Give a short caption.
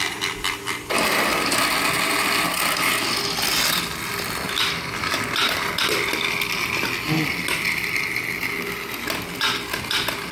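Battery-powered toy Thomas engine.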